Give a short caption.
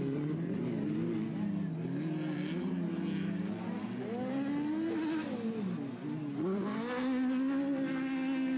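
Autocross buggy engines racing on a dirt track, revving up and falling back as the cars pass and slide through the corner.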